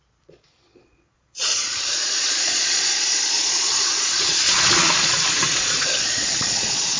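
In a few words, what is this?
faucet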